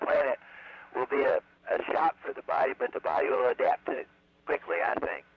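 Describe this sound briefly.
Speech only: a person talking over a narrow-band space-to-ground radio link, with a faint steady hum underneath.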